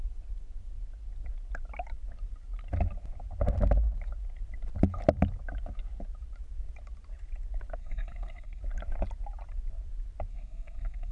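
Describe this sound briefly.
Muffled low rumble of water moving past an underwater camera housing, with scattered knocks and clicks.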